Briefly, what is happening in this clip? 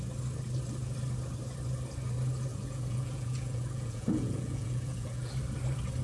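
Tour boat's motor running with a steady low hum.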